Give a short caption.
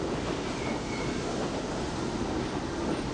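R42 subway trains running over an elevated steel viaduct: a loud, steady rumble of wheels on rail with a clickety-clack.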